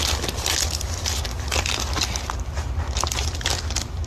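Clear plastic cover film on a sticky diamond painting canvas crinkling and crackling as it is handled. The crackles are busiest in the first second and sparser after, over a steady low hum.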